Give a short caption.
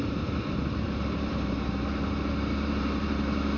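Fendt 936 Vario tractor's six-cylinder diesel engine running steadily under load as it pulls a seven-furrow Kverneland plough through the soil, with an even, constant drone.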